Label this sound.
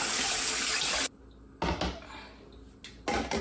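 faucet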